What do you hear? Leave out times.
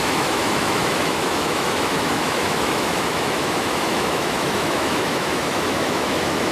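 Muddy floodwater pouring over a weir and churning in turbulent white water below it: a loud, steady rush of water.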